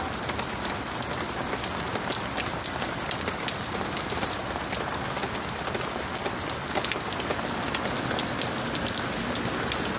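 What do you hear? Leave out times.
Steady rain falling on a flooded street and standing water: a dense, even hiss dotted with many sharp drop hits.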